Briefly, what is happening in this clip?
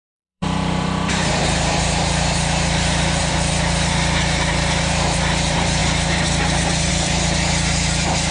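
Small gas engine of a Troy-Bilt pressure washer, a Honda motor, running steadily under the hiss of the high-pressure water spray.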